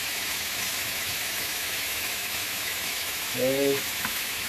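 Thick-cut bacon sizzling steadily in a skillet, with a short clatter of a utensil near the end.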